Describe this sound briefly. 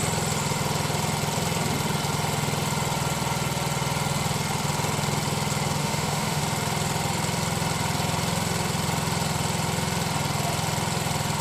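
Yamaha Mio 125 scooter's single-cylinder fuel-injected engine idling steadily just after a combustion-chamber cleaning.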